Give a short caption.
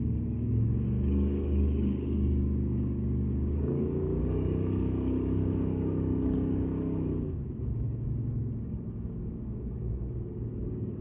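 1965 Chevrolet Impala SS engine and exhaust running under way, heard from inside the cabin.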